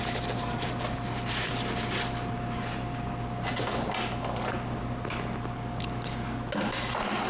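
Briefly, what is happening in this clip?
Scattered small clicks and fabric rustling as hands handle the metal parts of a snap fastener and work it through the backpack's fabric, over a steady low hum.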